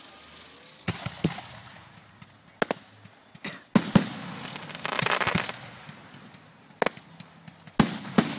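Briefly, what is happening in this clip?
Fireworks display.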